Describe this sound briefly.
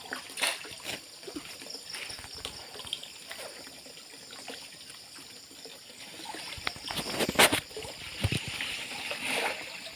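Muddy pond water sloshing and trickling as a man wades waist-deep and grabs at fish by hand. Sharp splashes come throughout.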